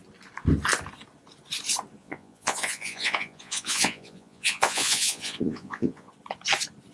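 Close handling of a small L-shaped zip wallet in Nile crocodile leather: banknotes rustle and cards shift as fingers go through its pockets, in irregular short crinkles and clicks, with a soft thump about half a second in.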